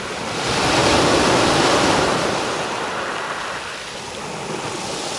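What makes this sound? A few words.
sea waves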